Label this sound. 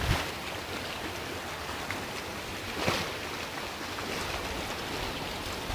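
sea waves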